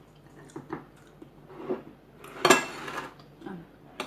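Spoon and ceramic dishes clinking and scraping as food is eaten: a few light taps, then a louder clatter with a brief ring about two and a half seconds in, and a last click near the end.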